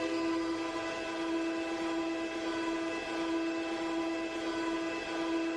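Lone Star Brahmas' hockey goal horn sounding one long blast at a single steady pitch, cutting in abruptly.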